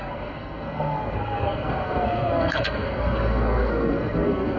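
An articulated electric tram approaching and passing close by, its motor whine falling steadily in pitch, with a low rumble as it draws alongside. Sharp double clicks sound twice, near the start and about halfway through.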